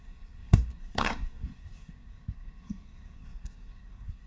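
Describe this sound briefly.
Scattered clicks and light taps of a cracked tablet screen and its plastic frame being handled and pried apart.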